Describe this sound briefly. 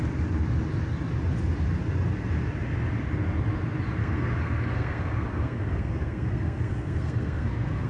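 Steady low outdoor background rumble.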